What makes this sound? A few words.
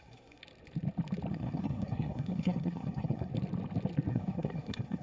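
exhaled bubbles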